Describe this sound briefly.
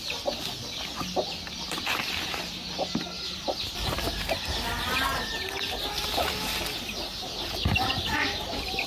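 Chickens clucking and chicks peeping over and over in short, high chirps, with occasional rustles and knocks from bundles of fern greens being handled.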